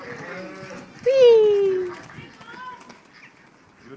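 A long, loud animal call about a second in, falling steadily in pitch for nearly a second, with fainter, shorter calls or voices around it.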